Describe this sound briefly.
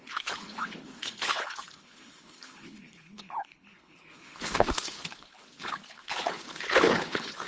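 Wet lift net being handled in shallow water among reeds: irregular splashing and sloshing with rustling reed stems and mesh, as caught ide thrash in the net.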